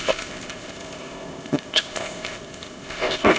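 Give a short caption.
Handling noise from a plastic ketchup squeeze bottle being shaken.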